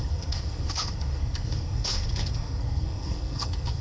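Scattered light plastic clicks and taps from a toy foam-dart blaster being handled and laid down, with one louder knock about two seconds in.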